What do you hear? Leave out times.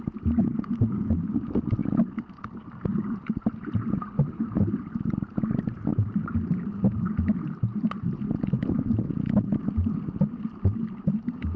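Muffled underwater sound over a coral reef: a steady low rush of moving water, with many small clicks and crackles scattered through it.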